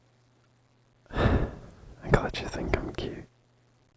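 A man's voice close to the microphone: a breathy exhale a little over a second in, then about a second of soft, unintelligible whispering with several sharp clicks.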